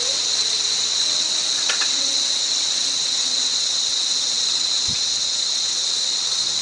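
Steady, high-pitched chorus of insects droning without a break, with a light click about one and a half seconds in and a short dull thump a little past the middle.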